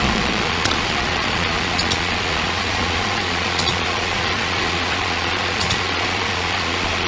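A few faint computer mouse clicks, spaced a second or two apart, over a low steady hum.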